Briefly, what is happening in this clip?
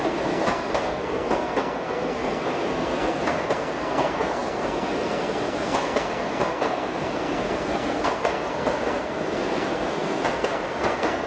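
R46 subway train pulling out and running past.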